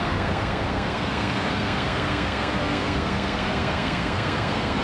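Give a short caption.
Fast-flowing creek rushing over rocks in small rapids: a steady, loud rush of water.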